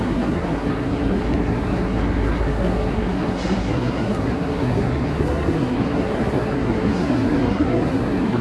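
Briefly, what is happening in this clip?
A steady low rumble with a faint hum in it, unchanging throughout.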